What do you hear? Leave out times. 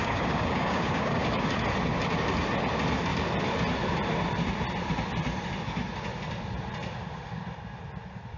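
Meitetsu electric commuter trains passing on the line.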